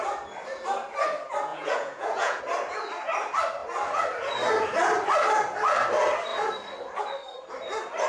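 Several dogs barking and yelping over and over, the calls overlapping several times a second.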